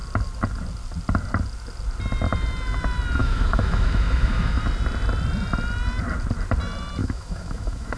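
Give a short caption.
Wind buffeting the microphone during a paraglider flight: a steady low rumble, with a faint whistling tone that slowly wavers up and down and a few sharp taps.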